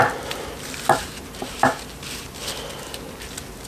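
Allen wrench and small steel screws clicking against the ring roller's cast-iron top plate as it is unscrewed: three sharp metallic clicks in the first two seconds, then quiet handling.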